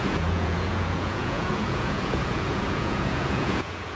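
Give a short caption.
Steady roadside traffic noise with a low engine hum from vehicles on the street.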